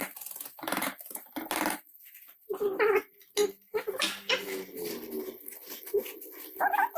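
Baby monkey giving several short, whining cries, over clicks and rustles of rice and fruit pulp being tipped into a metal pot.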